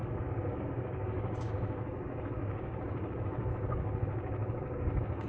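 Steady low background rumble, with a few faint clicks.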